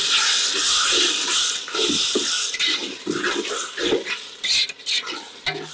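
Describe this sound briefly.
Cooking at a steel pot.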